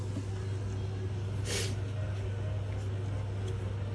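Brother ScanNCut SDX1200 cutting machine scanning a mat: the feed motor runs with a steady low hum as the rollers draw the mat through. A brief swish comes about two seconds in.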